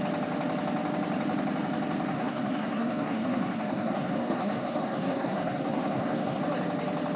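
Mobile rice milling machine running steadily under load as it mills rice, its engine and milling rotor making a continuous loud drone with a steady whine.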